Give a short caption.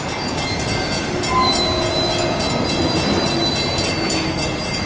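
Freight train rolling past: a steady rumble and clatter of wheels on the rails.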